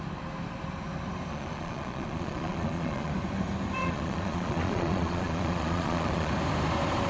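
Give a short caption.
Scania R580 truck's V8 diesel engine running steadily under way, with road noise.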